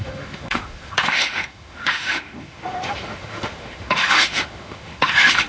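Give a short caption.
Ducks quacking, mixed with a wooden spatula scraping wet chopped water morning glory mash out of a large aluminium basin.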